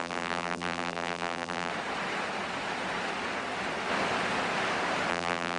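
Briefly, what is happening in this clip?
Heavy tropical downpour.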